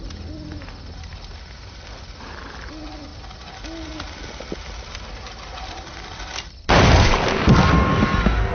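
One sudden, loud gunshot about six and a half seconds in from a long gun fired at close range, ringing on for a couple of seconds. A horse whinnies during the ringing.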